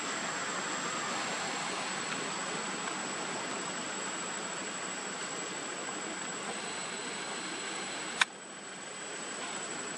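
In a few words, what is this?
ambient noise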